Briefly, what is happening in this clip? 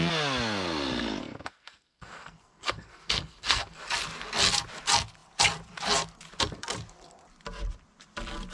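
A drawknife peeling bark off a wooden pole in many quick scraping strokes.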